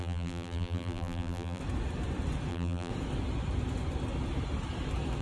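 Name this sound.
vehicle interior noise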